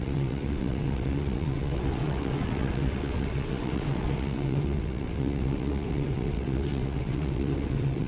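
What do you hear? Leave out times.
Inside an SKM Tricity electric commuter train running along the line.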